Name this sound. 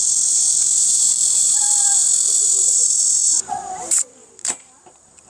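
cicada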